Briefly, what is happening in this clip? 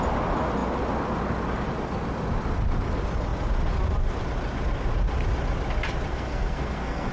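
Outdoor road traffic.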